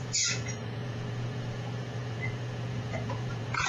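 Playing-size cards being handled: a short, papery swish of a card about half a second in and a light tap as a card is set down on the wooden table near the end. Between them, near silence with a faint low hum.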